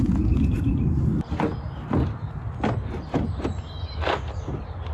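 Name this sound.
car bumper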